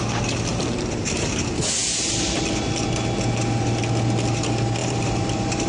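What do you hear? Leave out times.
Preform injection moulding machine running: a steady low hum.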